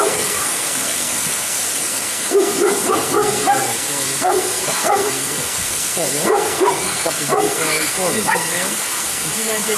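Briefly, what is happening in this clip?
Steady rush of a waterfall.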